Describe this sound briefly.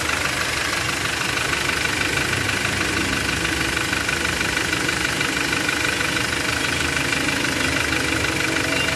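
Hyundai Porter II's common-rail diesel engine idling steadily.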